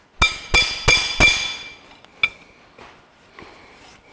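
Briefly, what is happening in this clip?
Steel injector bar knocking against an injector nut on a Ferguson 23C diesel engine while working the injector loose: a run of light metal taps.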